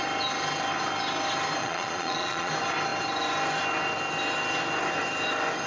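Grinding wheel of a crusher-blade sharpening machine running against a steel plastic-crusher blade as the blade carriage is pushed past it: a steady grinding hiss with a ringing tone through it.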